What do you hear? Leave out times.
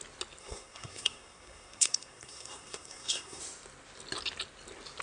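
Close-up mouth sounds of a person chewing rice mixed with spicy chicken curry: soft wet chewing with many small clicks.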